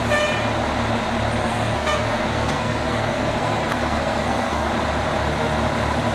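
Fire truck's diesel engine running loud and steady with a low throb as the apparatus sets off on a call. Two brief high toots sound, under half a second in and again about two seconds later.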